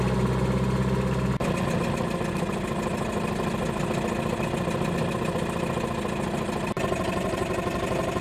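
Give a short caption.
2004 Mercury 8 hp two-stroke outboard running steadily with its lower unit in a barrel of water.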